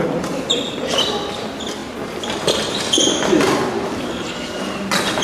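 Badminton rally on a wooden sports-hall floor: sharp racket hits on the shuttlecock, footfalls, and short high squeaks of court shoes as the players move. There are faint voices in the background.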